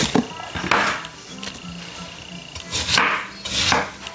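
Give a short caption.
Kitchen knife cutting fruit on a wooden cutting board.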